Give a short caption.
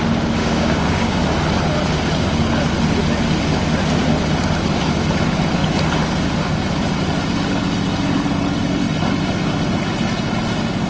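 A boat's engine running steadily under a constant rush of water and wind noise on the microphone.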